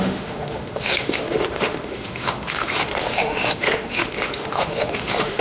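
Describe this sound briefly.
Close-up eating sounds of a carne asada burrito.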